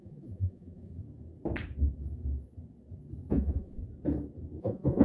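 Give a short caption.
Pool shot on a Valley bar-box table.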